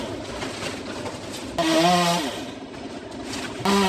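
Chainsaw running up in a tree, revving hard twice, about one and a half seconds in and again about three and a half seconds in. Each time the pitch holds and then sags as the chain bites into the wood, with lower running between the revs.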